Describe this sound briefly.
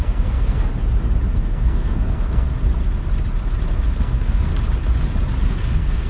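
Maruti Gypsy safari jeep driving: steady low engine and road rumble, with wind buffeting the microphone.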